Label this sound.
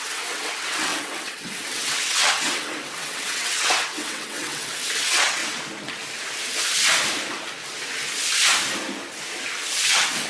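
water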